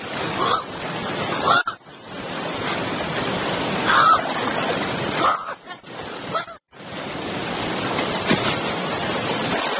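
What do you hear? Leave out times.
Rushing river rapids.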